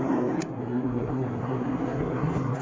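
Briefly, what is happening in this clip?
Steady mechanical drone of a spray booth's ventilation fan running.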